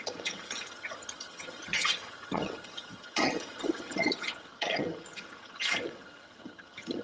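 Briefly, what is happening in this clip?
A wooden spoon stirring shrimp, chicken and onions in a nonstick pot: irregular knocks and scrapes against the pot and the wet sound of the food being turned over.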